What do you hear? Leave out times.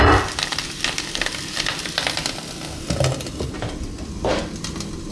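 Cauliflower omelette frying in a pan, with scattered knocks and clinks of the lid, plate and pan.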